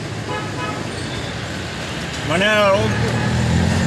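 Road traffic: a faint vehicle horn sounds briefly about half a second in, then a vehicle engine idles with a steady low hum from about halfway through.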